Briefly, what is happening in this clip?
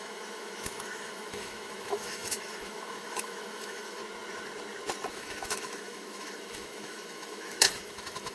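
Sped-up sound of a pen or marker sketching on paper: fast scratchy strokes over a steady hum.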